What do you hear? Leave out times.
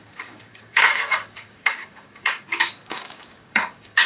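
Irregular clinks, clicks and knocks of small hard objects being handled.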